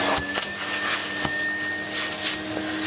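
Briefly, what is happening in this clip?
Numatic tub vacuum cleaner running with a steady motor whine and rush of air as its nozzle is pressed and dragged over a cloth filter to suck out the dust. The airflow keeps briefly changing as the nozzle seals against the cloth and lifts off.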